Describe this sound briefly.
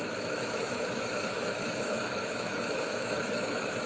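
Waste-oil furnace burner running, the used motor oil atomised into the firebox by a compressed-air spray gun: a loud, steady rushing noise of air jet and flame that holds even throughout.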